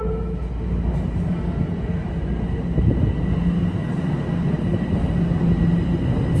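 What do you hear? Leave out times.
Subway train sounds in an underground station.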